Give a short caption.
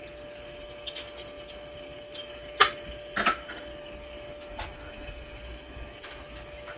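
A quick run of metal clicks and taps from a wrench working a diesel injector held in a bench fixture.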